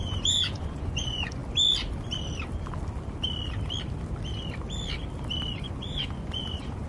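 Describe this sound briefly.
Wadden Sea shore ambience.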